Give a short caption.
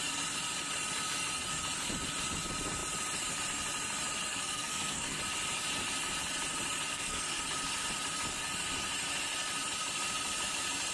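Small engine of a wheeled concrete pipe-cutting saw running steadily at a constant level, with a steady high whine above the engine noise through most of it.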